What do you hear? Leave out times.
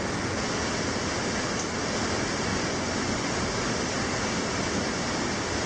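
Steady, unchanging rushing noise at an even level throughout, with no distinct events.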